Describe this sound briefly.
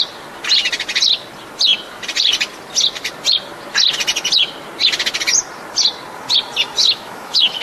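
House sparrow chirping.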